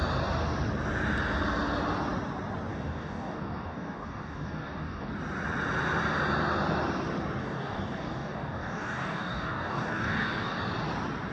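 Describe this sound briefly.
Road traffic: cars passing one after another, each swelling up and fading away, over a steady low rumble.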